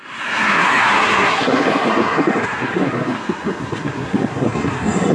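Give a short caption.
Road traffic.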